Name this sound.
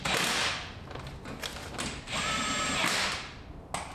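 impact driver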